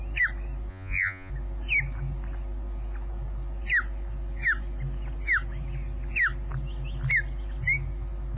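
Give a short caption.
Osprey calling.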